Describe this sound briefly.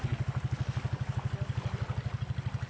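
A small boat engine running with a fast, even putter, mixed with water splashing and trickling.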